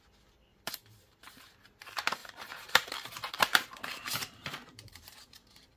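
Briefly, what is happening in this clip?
A cardboard SSD retail box being opened by hand and the drive slid out in its clear plastic packaging: irregular rustling, scraping and sharp clicks.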